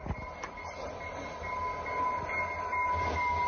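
Portland & Western EMD GP40-2 diesel locomotive passing close by: its horn blast cuts off just after the start, then the diesel engine running and track noise, with a steady high wheel squeal that grows louder as the locomotive draws alongside.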